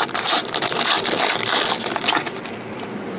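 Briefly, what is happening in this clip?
Foil wrapper of a 2015 Contenders football card pack being torn open and crinkled by hand.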